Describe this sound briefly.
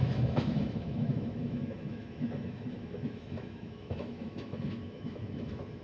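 Passenger express train running on the track, with a steady rumble and the clickety-clack of wheels over rail joints.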